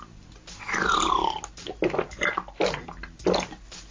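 A person drinking a small bottle of yogurt drink: a sip about a second in, then a run of about five short gulping swallows, the last the sharpest.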